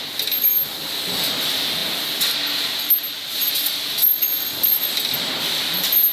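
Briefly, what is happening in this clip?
Industrial machine with an automatic job-feeding system running, small metal parts clinking and rattling as they are fed, with frequent irregular clicks over a steady mechanical hum.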